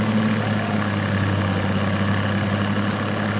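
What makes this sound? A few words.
tractor engine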